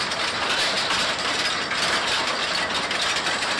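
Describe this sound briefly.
Elho rock picker working through stony soil.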